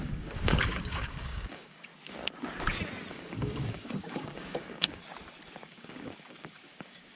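Handling noises aboard a plastic fishing kayak: scattered clicks and knocks of rod, reel and gear, with a louder rustling knock about half a second in. A low rumble of wind on the microphone stops about one and a half seconds in.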